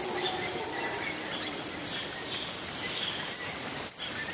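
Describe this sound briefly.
Tropical rainforest dawn chorus: many birds chirping and calling over a steady high insect drone.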